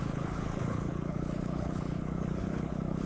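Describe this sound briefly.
Single-cylinder engine of a KTM 690 Enduro R dirt bike heard from the rider's helmet camera while riding a dirt track.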